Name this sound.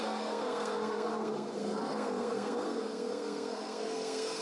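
vehicle engine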